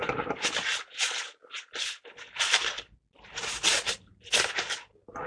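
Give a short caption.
Irregular handling noises: short scrapes, rustles and light knocks as an old capacitor is picked up and handled on a workbench.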